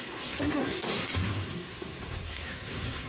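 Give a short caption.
Room noise in a meeting hall: faint murmuring voices away from the microphones and a few short knocks or clicks.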